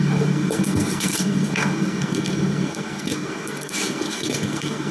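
Hands handling a wired gaming mouse and a screwdriver bit set on a desk mat: a scattered series of light clicks and knocks of plastic and metal as the mouse is turned over and the bit holder set down, over a faint steady low hum.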